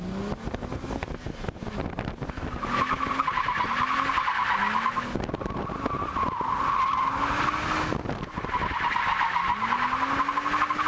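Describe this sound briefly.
BMW E30's M20B27 straight-six engine revving up and down again and again as the car drifts.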